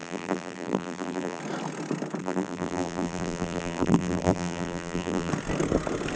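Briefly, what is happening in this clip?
Mountain bike rolling over a leaf-covered forest trail: steady tyre noise over leaves and roots, with frequent sharp knocks and rattles from the bike. It grows rougher.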